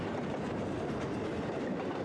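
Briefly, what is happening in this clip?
Loaded double-stack intermodal well cars rolling past: a steady, loud rumble with the clickety-clack of wheels over the rail joints.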